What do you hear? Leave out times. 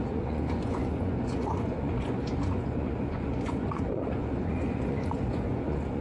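A person quietly chewing a bite of a hamburger on sliced bread, with a few short, soft wet mouth clicks scattered through.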